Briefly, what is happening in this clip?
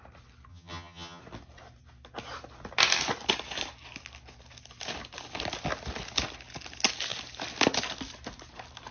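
Cardboard trading-card box being torn open and its foil-wrapped card packs pulled out and handled: irregular crinkling, rustling and tearing.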